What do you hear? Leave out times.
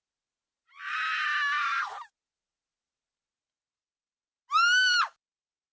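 Two high-pitched screams.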